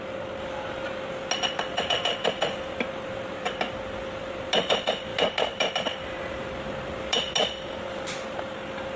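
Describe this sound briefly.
Metal parts of a Kubota B1502 front axle (cast-iron housings, gears, bearings) being handled and set down on the bench, giving irregular clinks and knocks.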